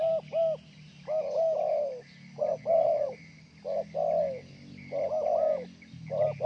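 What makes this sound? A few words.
spotted dove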